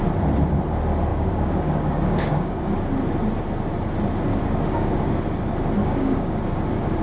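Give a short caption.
Running sound of a Hino PA-KR234J1 city bus heard from inside: a diesel engine drone with road noise, the engine note rising and falling several times as it drives.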